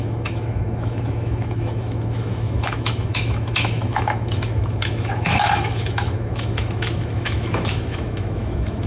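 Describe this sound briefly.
Irregular light clicks and taps from a Moluccan cockatoo's beak and claws on a hardwood floor and toys, over a faint steady low hum.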